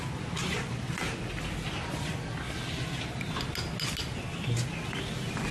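Metal spoon clinking against a ceramic bowl and a plastic tub as food is ladled out: a few short, sharp clicks, one about a second in, three in quick succession about four seconds in, and a few more near the end.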